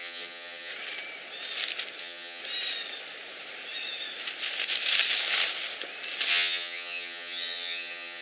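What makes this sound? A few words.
leaf litter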